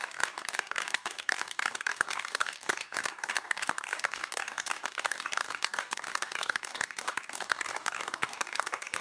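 A group of about twenty people clapping, a dense, irregular patter of many hands that keeps going and stops abruptly right at the end.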